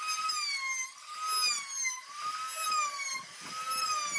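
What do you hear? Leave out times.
Compact trim router running with a roundover bit, cutting the edge of a wooden ring.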